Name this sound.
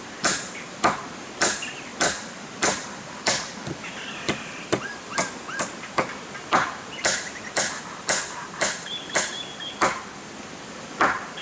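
hammer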